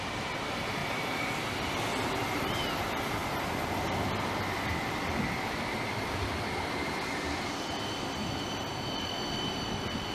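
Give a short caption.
CAF Urbos low-floor trams running past at close range: a steady rolling rumble from wheels on rail, with high steady whines and some wheel squeal above it. The sound changes abruptly a few times as one passing gives way to another.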